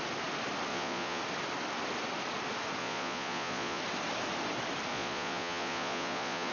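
Whitewater rapid rushing steadily over boulders: a loud, even roar of fast water.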